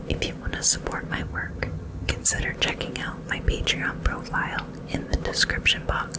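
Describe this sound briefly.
Close-miked whispering in short phrases, with many sharp mouth clicks.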